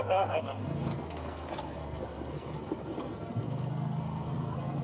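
Side-by-side UTV's engine running at low speed, heard from on board; the engine note drops about a second in and picks up again later.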